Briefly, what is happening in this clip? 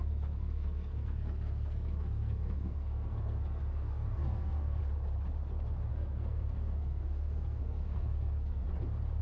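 Mercury outboard motor running at a steady cruising speed, a constant low drone with no change in pitch, as the boat moves along calm water.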